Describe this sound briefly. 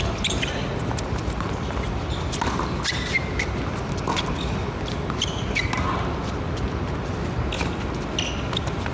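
Tennis rally.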